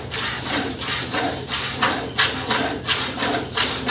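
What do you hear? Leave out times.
Cow being milked by hand into a plastic bucket.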